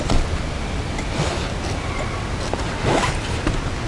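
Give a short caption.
Small RV fresh-water pump and its plastic fittings handled and turned by hand.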